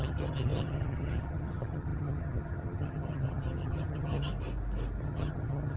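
Graphite pencil scratching on paper in short sketching strokes, with a lull of about two seconds near the start of the second half and a soft knock about half a second in.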